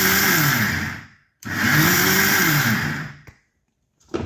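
Electric mixer grinder pulsed twice, each run just under two seconds, its motor pitch rising as it spins up and falling as it coasts down: soaked pearl millet is being ground in short bursts so that it stays coarse, not floury. A short knock and clatter near the end.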